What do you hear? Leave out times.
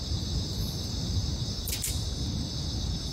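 Steady high chirring of night insects, with a few sharp clicks.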